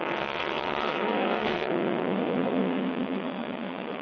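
Aircraft flying past overhead: a loud, rich engine note that falls steadily in pitch as it passes and draws away.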